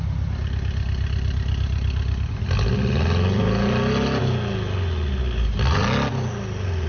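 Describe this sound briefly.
Porsche 718 Boxster/Cayman's turbocharged flat-four through an Fi Exhaust valved catback system.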